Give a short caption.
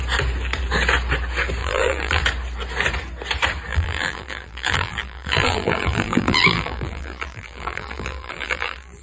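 Miniature dachshund playing rough with a plush eggplant toy: a busy run of knocks, scrabbling and rustling.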